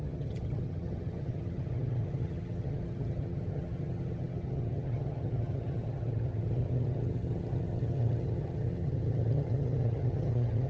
La Grande-Paroisse, France - Boat on the Seine river
Sound of the river flowing and a boat passing by on the Seine river.
28 December 2016, 09:10